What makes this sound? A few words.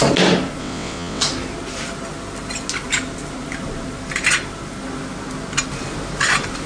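pastry brush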